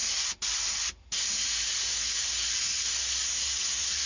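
Airbrush spraying paint, a steady hiss of compressed air. It cuts out sharply twice, once for an instant about half a second in and again for a moment just after a second in.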